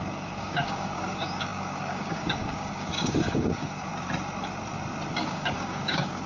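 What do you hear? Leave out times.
JCB 3DX backhoe loader's diesel engine running steadily while its backhoe bucket tears out bushes.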